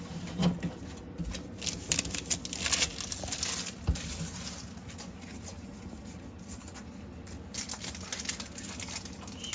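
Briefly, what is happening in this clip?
Handling noise from Pokémon trading cards being picked up and moved on a table: light rustling and a few soft clicks and thumps.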